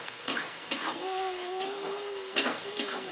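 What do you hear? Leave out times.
A clear plastic ruler and paper being handled on a drawing surface: several sharp clicks and taps with a scratchy rustle between them.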